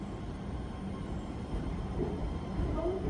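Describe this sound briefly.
New York City Subway R211T prototype train rolling into the station alongside the platform and slowing to a stop, a steady low rumble of wheels and running gear on the rails.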